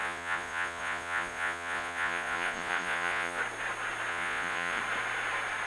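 Renault Clio Super1600 rally car's 1.6-litre four-cylinder engine running at low revs as the car drives slowly, heard from inside the stripped cabin: a steady hum with a regular, rhythmic chatter over it that fades toward the end.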